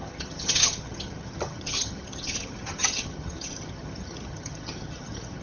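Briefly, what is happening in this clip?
Close-up eating noises as grilled fish is picked apart by hand and chewed: about ten short, sharp clicks and smacks at irregular intervals.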